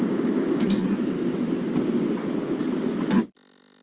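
Steady low hiss from an open computer microphone, with two sharp mouse clicks, one about a second in and one near the end. The sound then cuts off abruptly as the presenter's audio feed ends when he leaves the video call.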